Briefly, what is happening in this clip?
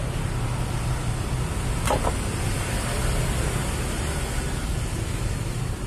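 Steady rumble of road traffic.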